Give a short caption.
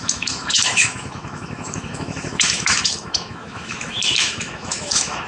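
Baby monkey sucking milk from a feeding bottle.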